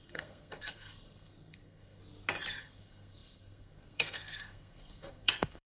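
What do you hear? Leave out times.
Metal spoon stirring chicken chunks in a yogurt-and-spice marinade in a ceramic bowl, clinking and scraping against the bowl.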